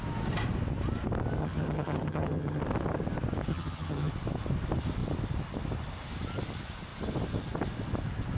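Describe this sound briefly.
Wind buffeting the microphone of a camera riding along on a bicycle, a steady loud rumble.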